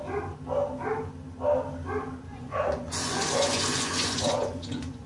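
Dogs barking repeatedly in the background, about two barks a second. Midway a sink tap runs for about a second and a half.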